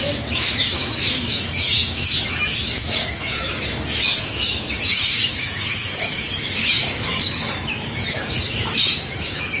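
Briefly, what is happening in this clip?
Many small birds chirping and chattering together in a dense, unbroken high-pitched chorus.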